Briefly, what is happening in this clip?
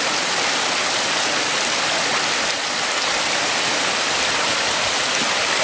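Small rocky mountain creek cascading over boulders: a steady sound of running, splashing water.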